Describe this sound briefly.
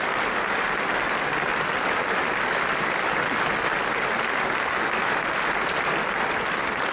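Theatre audience applauding.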